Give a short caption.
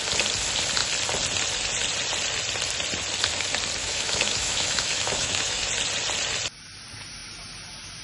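Almonds deep-frying in hot oil in a pan: a dense sizzle peppered with fine crackles.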